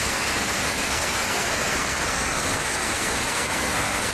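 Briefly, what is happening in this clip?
Fast-flowing shallow mountain river rushing over rocks: a steady, even murmur of running water.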